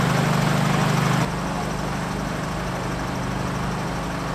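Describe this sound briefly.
A steady engine hum at idle.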